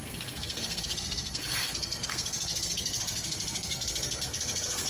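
A fast, even, high-pitched rattling trill starts just after the beginning and keeps going over a low rumble.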